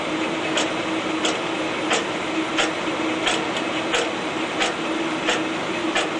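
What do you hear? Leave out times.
Citizen Swiss-type CNC lathe machining a small turned part.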